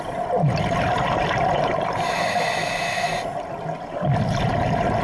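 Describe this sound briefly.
Scuba diver breathing through a regulator underwater.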